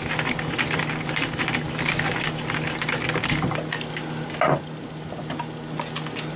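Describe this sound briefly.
Light clicking and ticking of a screwdriver, small screws and parts being handled during hand reassembly of an HSP RC truck chassis.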